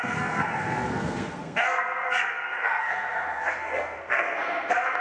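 A dog barking and yelping excitedly over and over while running an agility course, each call drawn out and high-pitched. A low rumbling noise runs underneath for about a second and a half, starting about half a second in.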